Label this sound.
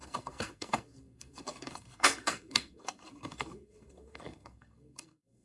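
air vent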